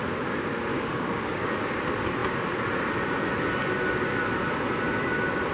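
Ocean surf breaking on a beach: a steady, even roar of waves.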